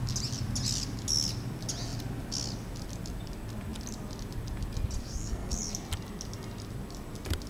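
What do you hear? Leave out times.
Edible-nest swiftlets chirping overhead.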